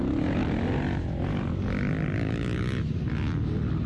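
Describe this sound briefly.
Motocross dirt bike engines running, the pitch rising and falling as the throttle is worked.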